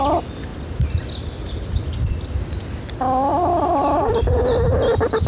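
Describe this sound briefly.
Partridge-coloured Italiener hens calling in a few drawn-out calls.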